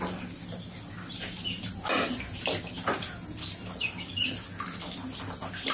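Water splashing and sloshing as rats swim and scrabble in a shallow inflatable paddling pool full of plastic balls, with one sharp, louder hit about one and a half seconds in and a few short high chirps.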